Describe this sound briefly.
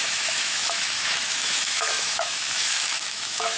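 Minced beef and onions sizzling in a cast-iron skillet, the frying growing gradually louder.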